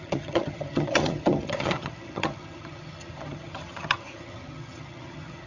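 Plastic windscreen cowl panel being pulled off, its clips popping and the panel knocking in a quick run of clicks and knocks over the first two and a half seconds, then one more knock about four seconds in. A faint steady hum runs underneath.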